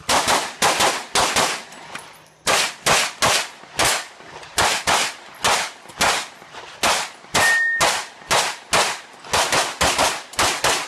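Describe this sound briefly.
Rapid-fire pistol shots from a compensated Open-division race pistol, fired mostly in quick pairs.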